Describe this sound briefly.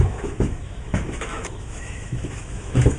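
Scattered light clicks and knocks of screws and a cordless drill being handled against a wooden hive box, with two or three louder taps late on; the drill motor does not run.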